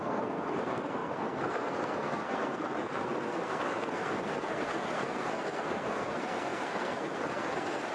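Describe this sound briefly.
Steady wind and road noise from a car driving, picked up by a camera mounted on the car.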